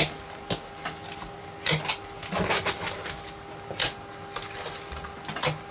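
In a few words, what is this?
slime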